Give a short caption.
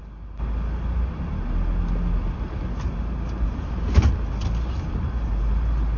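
Car road noise heard from inside the cabin.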